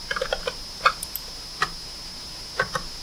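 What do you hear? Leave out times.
Scattered clicks of a computer mouse and keyboard, several in quick succession at times, over a faint steady high-pitched whine.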